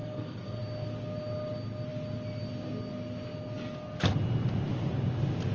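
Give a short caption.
Steady low hum of plant-room equipment.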